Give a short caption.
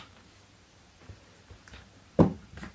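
Model-car parts clicking and knocking against each other and the work surface as they are handled and fitted together: a string of light, irregular clicks.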